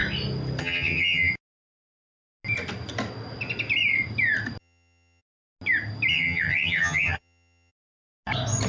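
Horsfield's babbler (pelanduk semak) singing in quick runs of short chirps that slide downward in pitch. The runs come in four bursts broken by sudden gaps of dead silence.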